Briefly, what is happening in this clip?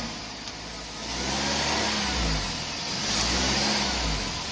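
A car engine running, its pitch rising and falling as the car rolls onto an aerosol can of party snow spray.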